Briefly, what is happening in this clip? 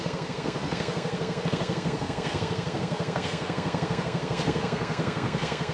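A small vehicle engine running steadily with a fast, even pulse, with a few light clicks and rattles over it.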